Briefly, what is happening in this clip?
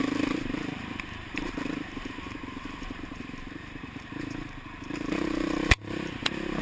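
Honda CRF450R dirt bike's single-cylinder four-stroke engine revving up and down as it is ridden along a trail.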